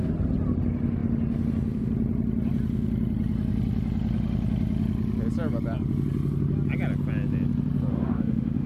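Motorcycle engine running steadily at low revs as the bike rolls slowly past at walking pace.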